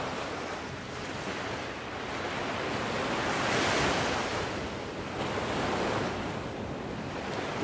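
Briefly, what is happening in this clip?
Ocean surf breaking against sea cliffs, a steady wash that swells and falls back in slow surges.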